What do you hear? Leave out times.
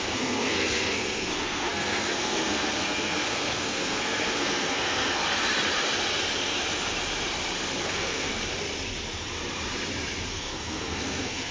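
Container freight train hauled by an electric locomotive passing close by on the near track.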